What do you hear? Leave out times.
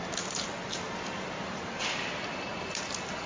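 Giant panda chewing bamboo: a series of short, sharp cracks and crunches as the stalk breaks between its teeth, coming at irregular intervals, against a steady low background hum.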